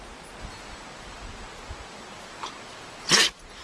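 A dog gives one short, sharp sound about three seconds in, against a quiet background.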